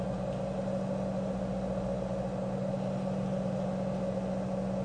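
Electric potter's wheel motor running at a steady speed: a constant low hum with a fainter higher tone.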